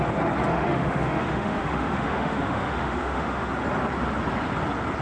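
Twin-engine jet airliner on final approach passing low, a steady rush of jet engine noise.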